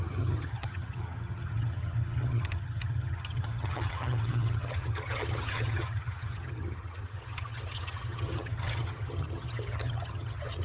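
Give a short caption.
Shallow river water trickling and gurgling, broken by irregular splashes as a steelhead is handled in the shallows. A steady low hum runs underneath and drops out briefly a few times.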